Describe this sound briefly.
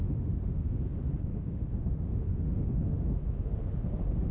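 Wind from a paraglider's flight rushing over an action camera's microphone: a loud, continuous low rumble that swells and eases.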